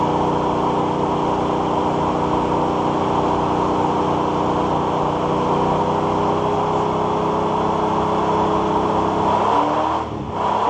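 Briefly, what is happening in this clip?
Classic Chevrolet C10 pickup's engine held at high revs through a burnout, its rear tyres spinning on the pavement.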